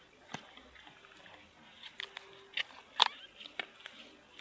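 Mother cat licking and grooming her newborn kittens: faint, irregular wet clicks of her tongue.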